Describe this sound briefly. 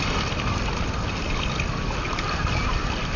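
Shallow seawater washing and sloshing around legs wading through it, with wind noise on the microphone and faint distant voices.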